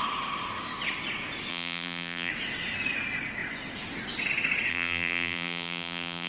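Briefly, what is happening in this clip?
Mixed wild birdsong: several birds chirping and whistling over one another above a steady thin high tone.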